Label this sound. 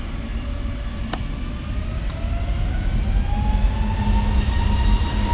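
aircraft engine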